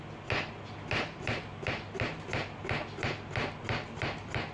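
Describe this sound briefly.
Knife slicing a cucumber on a cutting board.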